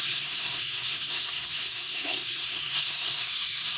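Skirt steak pinwheels searing in hot butter in a frying pan: a steady sizzle as the meat is pressed down against the pan.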